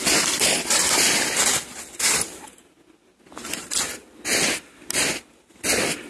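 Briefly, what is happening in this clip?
Snow crunching and scraping.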